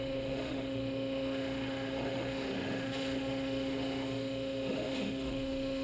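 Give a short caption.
DeHoff 218 four-spindle gun drill running with its automation: a steady mechanical hum carrying a constant pitched tone.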